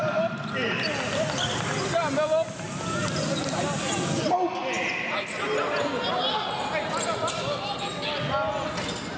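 Basketball being dribbled on a hardwood court during live play, the bounces heard among the voices of players and nearby spectators in a large echoing arena.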